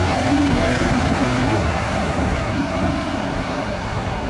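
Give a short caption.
Diesel engine of a city bus pulling away from a stop and accelerating past.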